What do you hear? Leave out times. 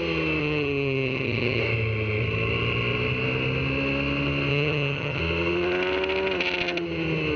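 YCF 125cc four-stroke single-cylinder pit bike engine at full race pace, heard from on board.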